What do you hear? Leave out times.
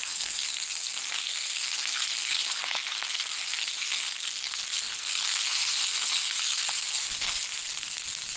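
Boerewors sausage and potatoes sizzling in a frying pan over a wood fire, a dense crackling hiss.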